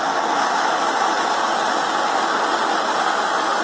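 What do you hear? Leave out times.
Handheld gas torch burning with a steady hiss as its flame scorches the surface of a rough cedar fence picket.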